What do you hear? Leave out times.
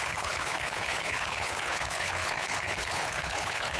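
Studio audience applauding: many hands clapping at a steady level.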